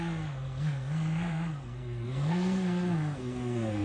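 Can-Am Maverick X3 side-by-side's turbocharged three-cylinder engine revving up and down repeatedly as the machine climbs a snowy trail. The revs surge at the start, waver through the middle, surge again after about two and a half seconds, then settle lower as it passes close by near the end.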